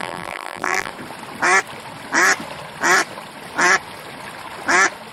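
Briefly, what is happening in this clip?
A duck quacking.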